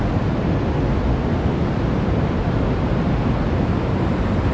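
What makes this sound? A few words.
river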